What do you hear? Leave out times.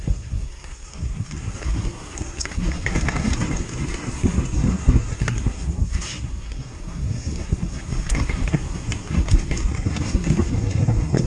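Wind buffeting the microphone of a camera riding on a mountain bike, over the rolling crunch of knobbly tyres on loose gravel and slate, with many small clicks and rattles from stones and the bike.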